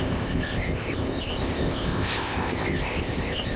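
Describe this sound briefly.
Wind buffeting the microphone over breaking surf.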